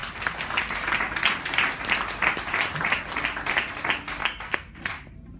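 Audience applause: many hands clapping quickly and densely, dying away near the end.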